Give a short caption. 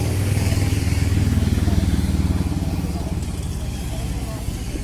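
A motor vehicle engine running close by.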